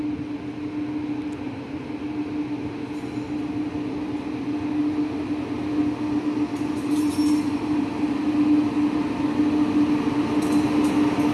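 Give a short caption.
Paschim Express, hauled by a WAP-7 electric locomotive, pulling into the station.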